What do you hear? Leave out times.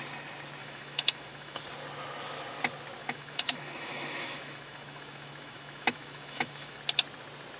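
Light taps on a Snap-on Verus scan tool's touchscreen while paging through its menus: a dozen or so short, sharp clicks, several in quick pairs, over a steady low hum.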